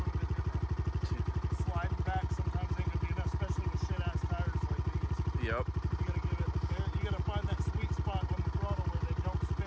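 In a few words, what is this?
ATV engine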